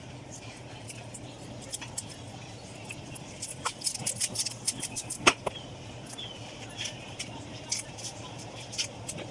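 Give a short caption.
Light, irregular clicks and taps of a kitchen knife and fingers working through chopped spinach leaves on a plate, with a faint steady low hum underneath.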